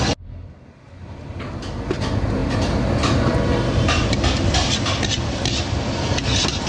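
Loud, steady rumbling noise with faint clicks. It drops out suddenly a little under half a second in and builds back up over about a second and a half.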